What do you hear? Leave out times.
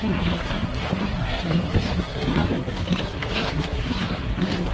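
Wind buffeting the microphone over water lapping against a small wooden boat's hull, a rough steady rumble with scattered small knocks and splashes.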